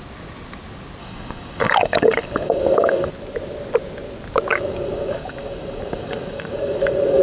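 Waterproof action camera plunging under the sea surface about one and a half seconds in: a burst of splashing and sharp knocks on the housing. It is followed by a steady, muffled underwater hum.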